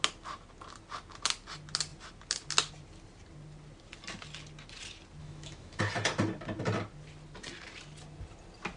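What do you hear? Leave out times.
Kitchen scissors cutting dry rice-paper sheets.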